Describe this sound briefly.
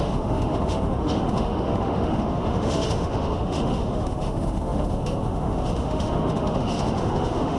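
Steady rush of wind over a model aeroplane in flight, picked up by a camera mounted on the plane, with faint scattered ticks and rattles.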